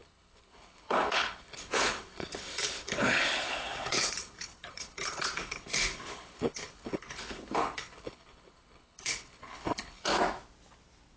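Clicks, knocks and a brief rustle of small tools and parts being handled on a wooden workbench while getting ready to solder, starting about a second in and dying away near the end.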